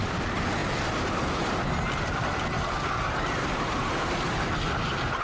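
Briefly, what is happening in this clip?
Tremors wooden roller coaster train running fast along its wooden track: a loud, steady rush of wheel noise and air.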